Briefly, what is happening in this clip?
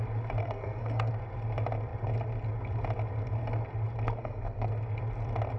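Bicycle rolling along a wet paved path, heard through a handlebar-mounted camera: a steady low rumble of road vibration with constant small clicks and rattles from the handlebar mount.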